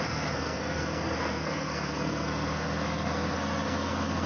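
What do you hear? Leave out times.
Tracked asphalt paver's diesel engine running steadily as the machine lays asphalt.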